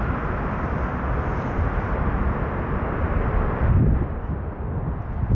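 Outdoor ambience of wind on the microphone: a steady low rumble, with one stronger gust buffeting the microphone about three and a half seconds in.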